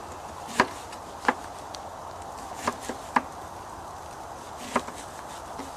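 Knife chopping cabbage on a plastic chopping board: about seven sharp knocks of the blade striking the board at uneven intervals.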